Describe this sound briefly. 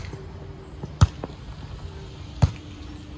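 A volleyball being struck by players' hands and arms during a rally.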